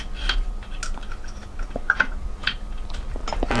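Light, irregular clicks and taps as a clutch cable and its metal fittings are handled and threaded through the clutch arm of a two-stroke bicycle engine kit.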